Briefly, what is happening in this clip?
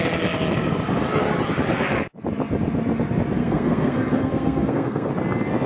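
Several racing touring cars running hard on a circuit and passing by, their engine notes climbing and falling through the gears and dropping in pitch as they go past.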